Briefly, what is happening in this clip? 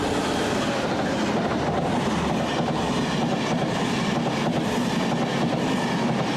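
IE 201 Class diesel locomotive 207 passing close by.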